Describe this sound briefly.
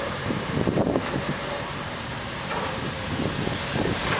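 Tracked hydraulic excavator working rubble: its diesel engine runs steadily under load, with scattered clanks and scrapes from the bucket on stone and debris.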